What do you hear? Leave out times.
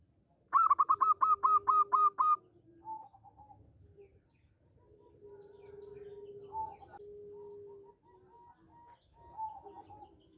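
Local zebra dove (perkutut) singing.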